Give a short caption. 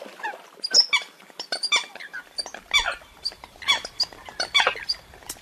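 Eurasian coots calling.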